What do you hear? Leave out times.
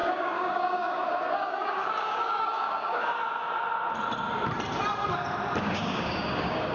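A basketball dribbling and bouncing on a hardwood gym floor, with players' voices calling out in an echoing gym.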